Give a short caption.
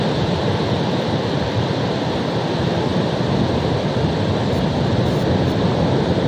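Surf breaking on a beach, a steady rushing wash of waves, with wind on the microphone.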